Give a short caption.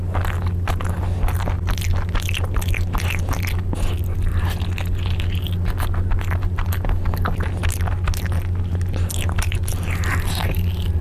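Close-miked eating: a person biting and chewing pieces of curried fried chicken leg, with many quick, irregular mouth clicks and wet chewing noises over a steady low hum.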